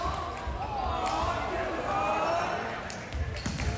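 Voices chattering in a gym hall, then a volleyball bouncing on the hardwood floor a few times near the end.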